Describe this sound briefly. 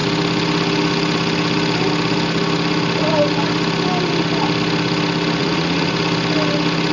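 A steady mechanical hum at one unchanging pitch, with no revving or passing swells, overlaid by a few brief faint voice-like sounds.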